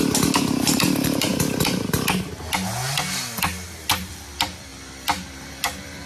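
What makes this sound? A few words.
chainsaw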